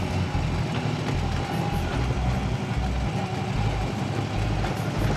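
Harley-Davidson motorcycle riding over a washboard dirt road: the engine running with a steady, heavy low rumble, jolted unevenly by the corrugated surface.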